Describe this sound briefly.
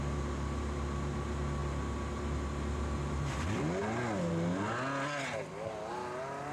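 Ferrari 360 Spider's V8 idling steadily.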